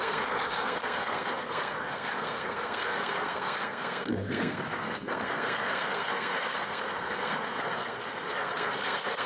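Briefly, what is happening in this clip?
A chakri ground-spinner firework hissing steadily as it spins and throws sparks, with scattered small crackles.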